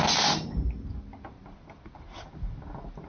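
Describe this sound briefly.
Scattered sharp plastic clicks and snaps.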